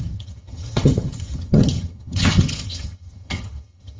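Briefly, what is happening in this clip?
High-heeled pumps stepping and grinding into squashed food on a metal tread-plate floor: irregular heel thunks, with the food squashing underfoot between them.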